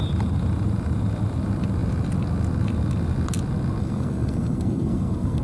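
Steady low outdoor rumble, with one faint sharp click about three seconds in.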